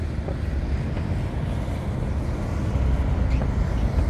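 Busy city street ambience: a steady low rumble of road traffic with wind buffeting the microphone, growing a little louder about three seconds in.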